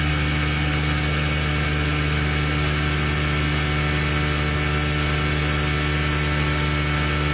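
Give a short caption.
An electric fan running: a steady hum made of several constant tones, unchanging throughout.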